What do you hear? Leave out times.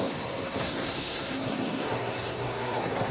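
Upright vacuum cleaner running with its hose wand, sucking up drilled metal shavings: a steady rush of air over a low motor hum.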